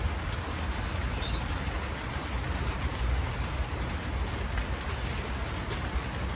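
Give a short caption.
Steady rain falling on the broad leaves of monstera plants, with a few faint, short high chirps now and then.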